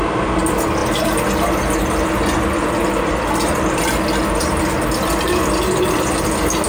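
Water poured from a bottle into a glass graduated cylinder, over a steady background hum.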